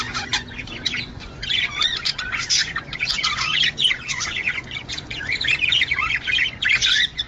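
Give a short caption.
Budgerigars chattering and warbling without a break: a dense stream of rapid chirps, clicks and squawks from several birds at once.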